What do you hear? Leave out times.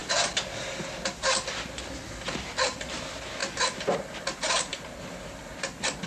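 Irregular soft knocks, clicks and scrapes: footsteps crossing a room and a window being unlatched and worked open.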